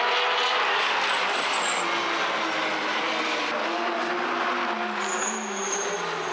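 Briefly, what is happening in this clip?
Several race cars going past at speed, overlapping and one after another. Their engine notes keep rising and falling as they rev and shift.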